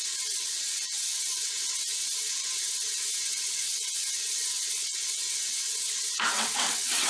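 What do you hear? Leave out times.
Steady sizzle of food browning in a frying pan.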